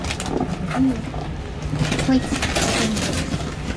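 Paper rustling and crinkling in short spells as packing sheets are pulled out of a cardboard box. The longest spell comes near the end.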